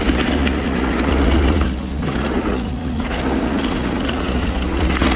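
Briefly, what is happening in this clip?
Trek Remedy 8 full-suspension mountain bike riding fast down a flow trail: tyres rolling on the dirt, wind buffeting the microphone, and knocks and rattles from the bike over bumps.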